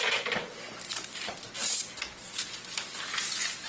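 Handling noise from a roll of labels and its paper liner: a sharp knock at the start, then scattered clicks and papery rustles, with a louder rustle about two seconds in.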